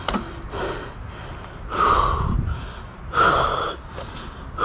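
A person breathing hard, with three loud breaths about a second and a half apart starting about two seconds in.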